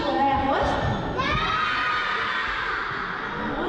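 A crowd of children shouting together in a large hall, with one long held shout through the middle.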